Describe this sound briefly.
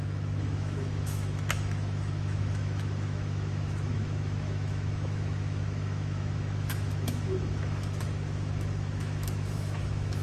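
A steady low hum, with a few faint clicks and taps scattered through it.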